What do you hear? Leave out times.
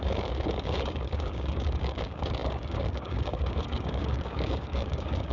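Heavy wind buffeting on the microphone over a steady rumble of wheels on a gravel forest track, with many small rattles and knocks from the bumpy ride.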